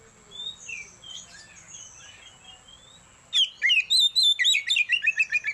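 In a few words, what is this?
magpie-robin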